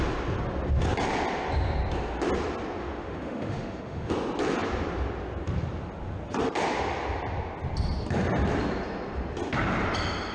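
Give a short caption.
Squash rally.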